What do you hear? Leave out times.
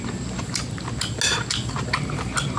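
Close-miked chewing of grilled beef rolls.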